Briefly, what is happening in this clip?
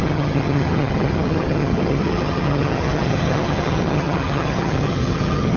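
Trail motorcycle engine running steadily as the bike rides along a forest road, its pitch shifting a little with the throttle, over a rush of wind and road noise.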